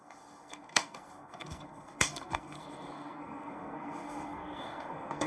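Plastic DVD case being handled: a few sharp clicks, the loudest about half a second in and more around two seconds in, over low rustling, with a faint steady hum in the second half.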